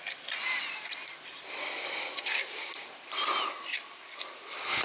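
Light metallic clicks and clinks of steel washers being slipped onto the gear shaft of an open scooter final-drive gearbox, scattered and faint, with one sharper click near the end.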